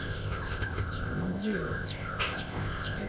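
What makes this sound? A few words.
crow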